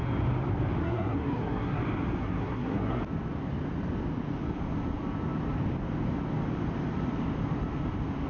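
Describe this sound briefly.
Steady roar of jet airliner engines around an airport apron, with a few faint steady whining tones; the roar shifts abruptly in tone several times.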